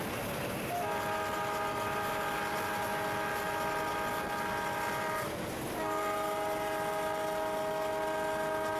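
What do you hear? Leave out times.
Alco WDM3D diesel locomotive's horn, heard from inside the cab, sounding a chord of several notes in three long blasts one after another.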